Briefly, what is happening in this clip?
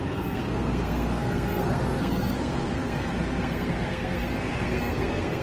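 Metro-North Kawasaki M8 electric multiple-unit train pulling out and rolling past at close range: a steady rumble of wheels and running gear with a high whine.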